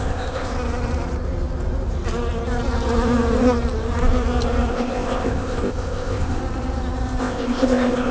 Niévroz, Rue Henri Jomain, bees in the Virginia creeper
A lot of bees on a summer day.
Niévroz, France, 4 July 2011